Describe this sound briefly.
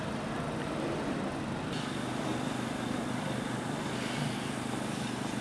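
Construction-site noise from track-laying work: machinery runs steadily.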